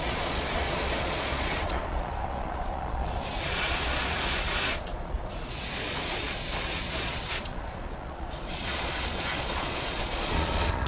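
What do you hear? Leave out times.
Airbrush spraying paint.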